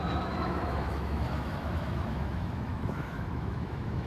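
Steady low rumble of distant engines, with a faint high whine that rises slowly over the first second or so.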